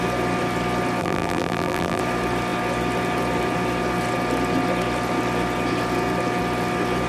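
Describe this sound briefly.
Aquarium water pump running with flowing water: a steady hum of several constant tones over a soft wash of water.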